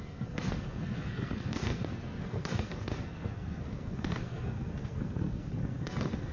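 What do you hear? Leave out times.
Aerial fireworks shells bursting in quick, irregular succession: many sharp bangs over a continuous low rumble.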